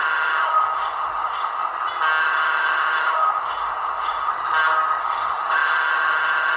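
HO scale EMD SW7 model locomotive's DCC sound decoder sounding its diesel horn through the model's small speaker: three blasts of about a second each, over a steady hiss.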